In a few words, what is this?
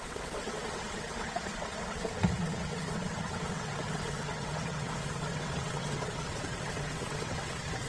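sump pump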